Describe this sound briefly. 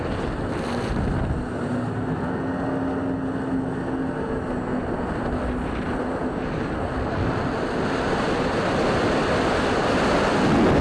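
Jet ski running under way across choppy water, its engine a faint steady hum under loud rushing wind and water noise on the microphone.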